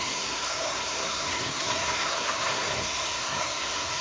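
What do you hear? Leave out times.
Prusa Mini 3D printer printing, faint: the stepper motors whine as the print head moves, over a steady high hum.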